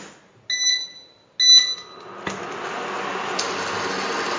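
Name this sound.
electric hob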